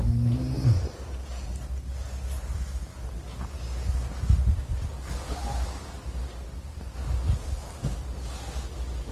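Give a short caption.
Kitchen knife slicing a carrot into rounds on a plastic cutting board, over a steady low rumble.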